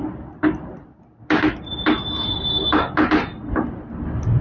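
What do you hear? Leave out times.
Chalk writing on a blackboard: a run of sharp taps and clicks as the letters go down.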